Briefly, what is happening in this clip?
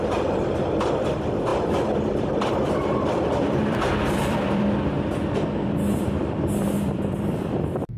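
Train passing close by in a dark railway tunnel.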